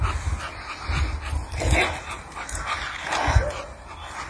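Boxer dog panting and breathing in a few short, noisy bursts while it plays, over low rumbling thumps, the loudest right at the start.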